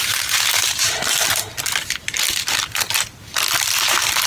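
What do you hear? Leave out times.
Thin plastic bags crinkling as small packets of diamond-painting drills are handled and pushed into a clear plastic sleeve.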